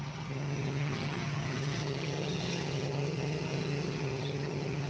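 A small motor vehicle's engine running close by on the street. It grows louder about a second in, holds a steady pitch, and eases off near the end.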